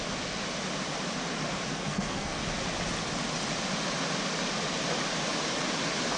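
Small woodland waterfall and stream rushing over rocks: a steady, even rush of water that grows a little louder near the end. One short click just over one and a half seconds in.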